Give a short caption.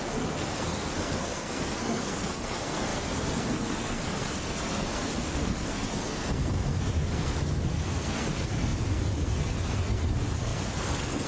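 Heavy rain falling steadily.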